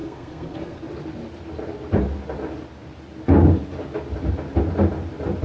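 Dishes being washed by hand in a stainless-steel sink: handling noise with several dull knocks, the loudest about three and a half seconds in.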